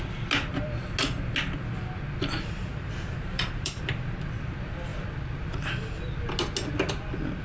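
Scattered metallic clicks and taps of a spanner working the bolt of a battery terminal clamp as it is tightened, over a low steady hum.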